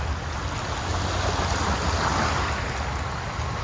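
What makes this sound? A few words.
ocean waves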